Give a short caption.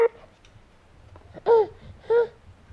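My First Sony EJ-M 1000 toy playing its recorded baby-crying sound through its small built-in speaker. A wailing cry comes first.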